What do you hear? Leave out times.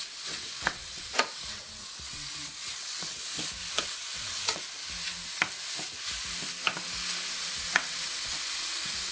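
Minced beef and onions sizzling as they brown in a stainless-steel pan, stirred with a wooden spoon that knocks sharply against the pan now and then.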